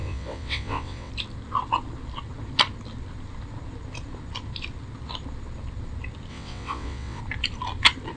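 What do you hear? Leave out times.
Close-up eating sounds of rice and curry being chewed, with scattered small wet clicks and smacks from the mouth.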